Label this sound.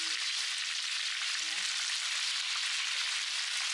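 frying food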